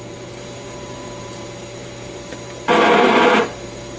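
Television broadcast audio between lines of commentary: a steady low hum and hiss, broken about three seconds in by a short burst of broadcast sound under a second long.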